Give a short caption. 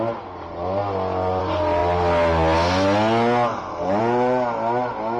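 Goped G2D Sport stand-up scooter's small two-stroke engine riding past close by, its pitch climbing and dropping repeatedly as the throttle is blipped.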